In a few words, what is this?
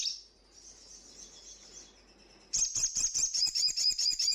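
sunbird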